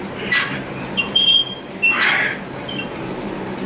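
Short high-pitched squeaks, the longest about one and a half seconds in, with smaller ones near two and three seconds, between two brief hissing bursts.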